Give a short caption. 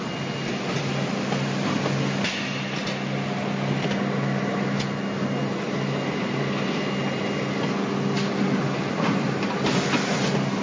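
Verville wood shavings bagging machine running.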